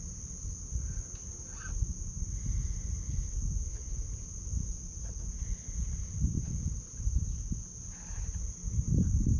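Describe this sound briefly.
A chorus of insects making a steady, high-pitched drone.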